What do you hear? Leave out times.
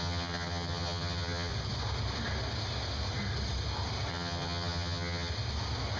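A rowing machine's flywheel whirring steadily under hard rowing.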